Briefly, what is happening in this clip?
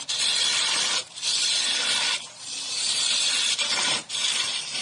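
Wood lathe turning a bowl, a gouge cutting the spinning wood with a steady hiss over a low motor hum.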